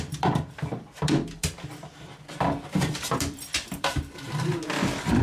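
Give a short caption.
A long cardboard tube repeatedly knocking and scraping against wooden door frames and a hardwood floor, carried in a dog's mouth as the dog tries to fit it through a narrow doorway.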